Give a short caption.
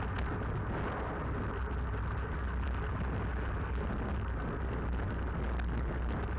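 Wind buffeting the microphone of an action camera on a road bicycle moving at race speed: a loud, steady rumble.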